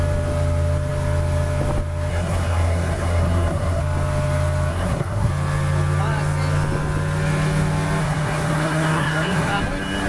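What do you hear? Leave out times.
Mercury Optimax 150 two-stroke V6 outboard running at a steady cruising speed with the boat under way.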